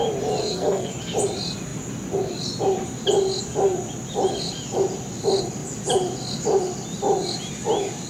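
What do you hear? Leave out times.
Rainforest ambience.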